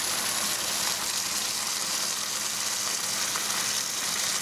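A steady stream of flood coolant from a Loc-Line nozzle on a 1/2-inch hose pouring and splashing into a bucket of foaming coolant, a constant hissing splash. This is the single-nozzle flow test of the machine's coolant system running at full flow.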